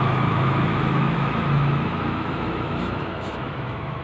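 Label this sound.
aerosol spray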